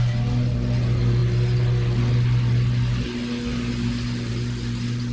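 Small petrol engine of a piece of grounds-care machinery running steadily at working speed. About three and a half seconds in it eases off slightly and then carries on.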